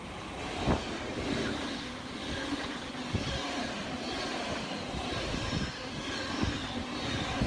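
A V-set double-deck electric intercity train passing through the platform close by: a steady rush of wheels and running gear that grows louder as the cars go past. There is a sharp thud about a second in, and several more thuds follow as the cars go by.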